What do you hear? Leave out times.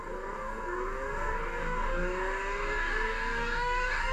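Miniscribe 3425 20 MB MFM hard drive spinning up.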